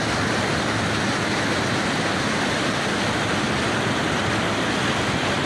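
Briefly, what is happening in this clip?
Mountain creek rushing over boulders and a small cascade.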